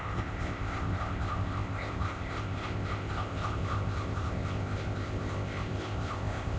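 Diesel-electric locomotive of the WDM-3A type (ALCO-design, DLW-built) idling steadily, a deep, even engine hum with no change in pitch.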